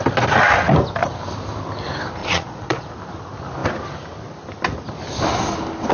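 Hard plastic knocks, scrapes and clicks as an electric scooter's swappable battery pack is lifted out of its battery compartment and handled, loudest in a scraping clatter about half a second in, then a few separate clicks and knocks.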